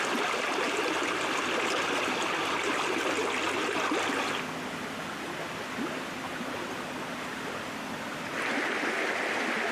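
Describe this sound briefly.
Shallow stream water rushing and rippling over a sand and gravel bed and around rocks.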